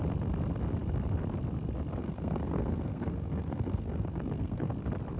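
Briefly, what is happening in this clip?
Steady low rumble of a ride on a motorbike: wind buffeting the microphone, mixed with road and engine noise.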